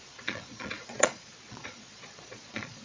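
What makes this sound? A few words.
loom bands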